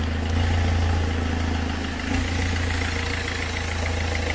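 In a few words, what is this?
car engine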